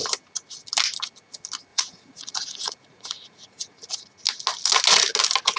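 Clear plastic stamp packaging being handled: scattered clicks and crinkles, with a denser burst of crinkling about four and a half seconds in.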